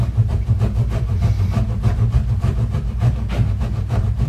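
A block of cheese grated on a metal box grater: a rhythmic scraping of about three strokes a second.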